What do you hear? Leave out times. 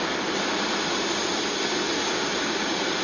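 General Electric GEnx-2B67 turbofans of a Boeing 747-8 freighter running at idle while the aircraft is under tow: a loud, steady jet engine rush with a thin high whine on top, unchanging throughout.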